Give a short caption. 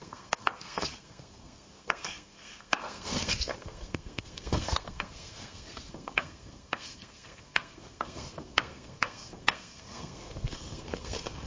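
Chalk on a blackboard: sharp taps and short scratchy strokes as lines are drawn.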